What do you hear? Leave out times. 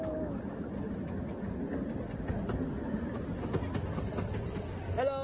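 Miniature railway train running along its track, a steady rumble of open carriages rolling over the rails.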